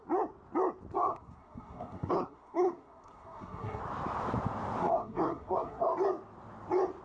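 Dogs barking in quick runs of sharp barks, about two a second. A swelling rush of noise fills a pause in the barking from about three to five seconds in, then the barking starts again.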